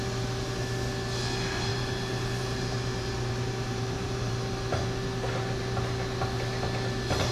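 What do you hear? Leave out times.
Steady hum of CNC shop machinery running at an even pitch, with a few faint clicks and knocks from handling tools and parts.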